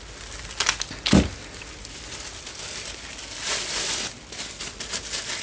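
Plastic crinkling and rustling from thin disposable plastic gloves and a plastic bag as hands handle a dismantled lipo pouch cell, with one sharp knock about one and a half seconds in and a longer rustle near the middle.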